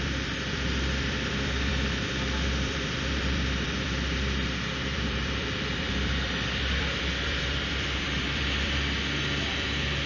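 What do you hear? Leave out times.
A river ferry's engine droning steadily under way, heard from inside the passenger cabin, with a broad rush of water and wind noise over the low hum.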